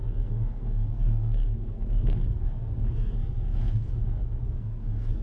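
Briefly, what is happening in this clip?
Steady low rumble of riding a bicycle with a GoPro HERO 12: wind and road vibration on the camera's microphone.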